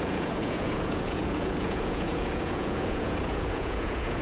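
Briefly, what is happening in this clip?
Rental kart engine running hard and loud at racing speed, its pitch repeatedly climbing as it accelerates and dropping back as it slows.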